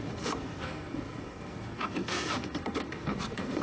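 Swivelling chrome ball vents of a Pontiac Cool-Pack air conditioning unit turned by hand: scattered clicks and scrapes, one sharp click about half a second in and a cluster of them from about two seconds.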